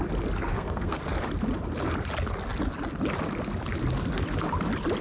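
Small sea waves faintly lapping and trickling against the rocky shore, with scattered small splashes.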